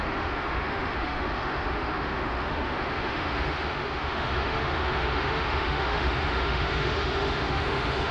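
Jet engines of a Lufthansa Airbus A340-600, four Rolls-Royce Trent 500 turbofans, running with a steady loud rumble and hiss and a steady whine over it.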